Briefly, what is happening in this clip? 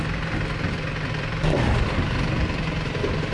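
Holden Rodeo TF ute's engine working under load on a rutted dirt hill climb.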